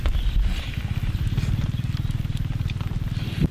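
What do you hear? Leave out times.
Crackling and sharp clicks of crisp cooked sheatfish (Wallago attu) being torn apart and chewed, over a steady low rumble.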